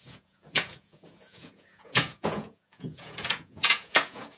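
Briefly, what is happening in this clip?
A long, thin rolling pin with baklava dough wrapped around it, rolled and pushed back and forth over a tabletop.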